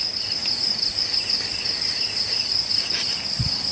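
Night insects trilling steadily and faintly, with a second, lower call pulsing in short repeated chirps. A soft low thump about three and a half seconds in.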